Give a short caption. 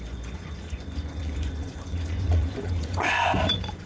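Water overflowing from a rooftop water tank, dripping and trickling steadily.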